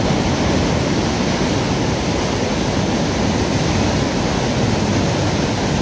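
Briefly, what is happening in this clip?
Water gushing through the sluices of a river lock gate, a steady, unbroken rush of churning white water.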